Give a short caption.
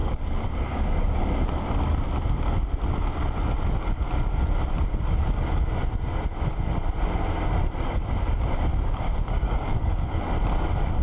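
Motorcycle riding along a road at steady speed: loud wind rush over the microphone with the engine and road noise underneath, unbroken throughout.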